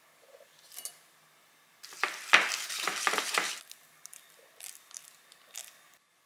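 Silicone spatula scraping and folding a thick chestnut cream mixture against a glass bowl: a few faint scrapes, then a louder run of scrapes and knocks in the middle, then a few small clicks.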